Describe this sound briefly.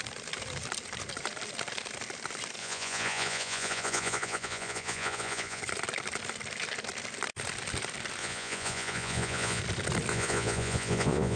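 Nordic tour skates gliding and scraping across clear lake ice, with a continuous dense crackle of small clicks and ticks from blades and ski-pole tips striking the ice.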